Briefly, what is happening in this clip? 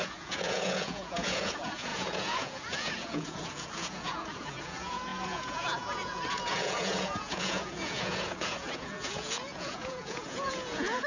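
Children's and adults' voices chattering in the background, with short crunches and scrapes of snow being scooped by a plastic snowball maker.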